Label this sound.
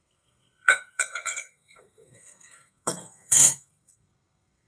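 spoon and pot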